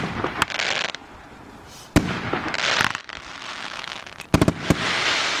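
Fireworks battery (cake) firing: sharp bangs of shells bursting near the start, again about one and a half seconds in and in a quick cluster of several near the end, each followed by a hissing crackle as the stars burn out.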